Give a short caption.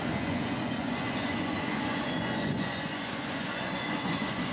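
Intermodal freight train passing close by: double-stack container cars and trailer-carrying flatcars rolling past with a steady, loud rumble and clatter of steel wheels on rail. A thin high wheel squeal runs through it, stronger in places.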